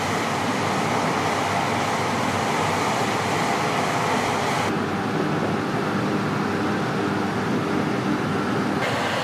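Steady machinery rumble and wind noise on a ship's deck. The background changes abruptly at edits about four and a half and eight and a half seconds in, with a faint low hum in the middle stretch.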